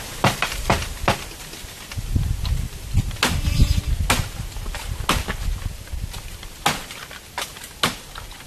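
Bamboo stalks being chopped with a blade: a quick run of four sharp strokes about two and a half a second, then single strokes at uneven gaps. A low rustle of the stalks comes in the middle.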